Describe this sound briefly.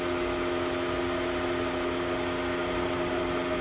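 Small electric fan running: a steady hum with a few fixed tones over an airy hiss.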